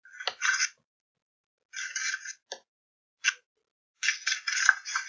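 Glossy magazine pages being leafed through and handled, paper rustling in short bursts with gaps between them, busier and longer near the end.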